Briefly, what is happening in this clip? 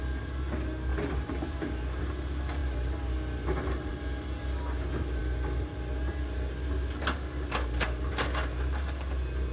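Hydraulic excavators, the nearest a Komatsu, running their diesel engines steadily as they dig. A low drone carries through, with scattered sharp knocks now and then.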